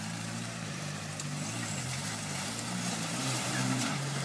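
Jeep engine working at low revs as it crawls over boulders, its pitch rising and falling with small throttle changes.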